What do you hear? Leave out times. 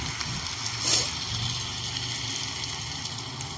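Water poured from a glass into a non-stick pan of cooking vegetables, over a low steady rumble.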